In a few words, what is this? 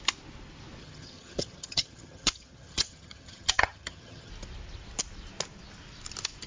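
hatchet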